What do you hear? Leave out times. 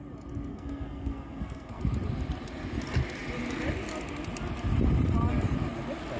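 Touring bicycles riding past close by in a long column, with riders' voices in passing and wind buffeting the microphone.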